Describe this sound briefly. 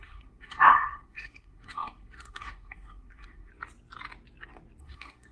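Small dog chewing a treat: a run of short, irregular crunches.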